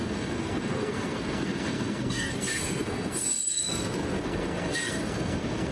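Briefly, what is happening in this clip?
Freight train rolling by.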